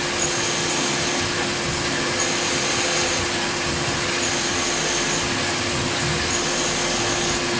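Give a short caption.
CNC milling machine running a drilling program with a quarter-inch bit under flood coolant from a spindle-mounted coolant ring: a steady machine hum with a constant tone over the hiss of coolant spray, starting abruptly.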